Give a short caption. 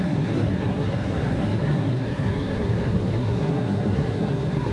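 Steady engine and cabin noise inside a passenger airliner taxiing on the ground, a constant low rumble under a hiss.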